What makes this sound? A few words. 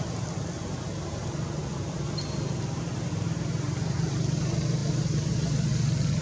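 vehicle engine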